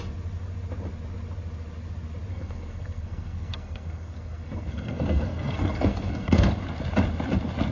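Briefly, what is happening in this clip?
Bulldozer's diesel engine running steadily.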